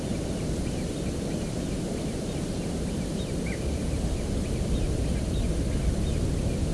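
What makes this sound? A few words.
wind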